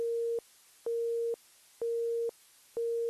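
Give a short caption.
Isochronic tone.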